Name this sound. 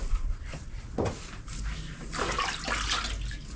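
knocking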